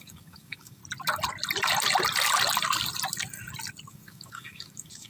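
Water splashing and dripping as a freshly caught fish on a hand line is lifted and handled over the side of a small boat, with a few sharp knocks among the drips. The sounds come in a short cluster starting about a second in and die away after a couple of seconds.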